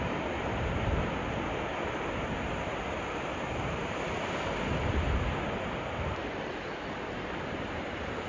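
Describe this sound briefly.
Ocean surf breaking and washing up the beach: a steady rush of waves with swells of low rumble.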